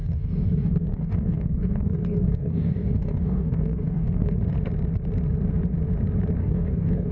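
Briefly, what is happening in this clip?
Rally car engine running loudly at steady revs, its pitch barely changing throughout.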